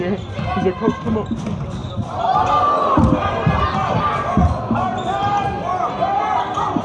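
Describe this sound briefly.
A basketball dribbled on a hardwood gym floor, with repeated sharp bounces, over the voices and shouts of spectators and players in the gymnasium.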